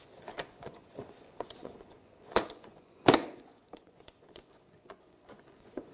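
Plastic clicks and knocks of an active grille shutter assembly being pressed down and seated into a plastic front bumper cover, with two louder snaps about two and a half and three and a quarter seconds in.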